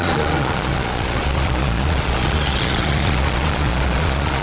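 Road traffic noise: a steady rumble of passing vehicles.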